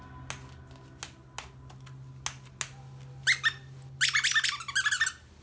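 A few faint light taps, then the squeaker in a plush dog toy squeezed in loud bursts of high, wavering squeaks: a short one about three seconds in, a longer run of about a second, and a brief one near the end.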